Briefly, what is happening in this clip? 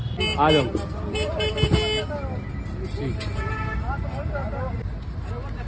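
Street traffic rumbling.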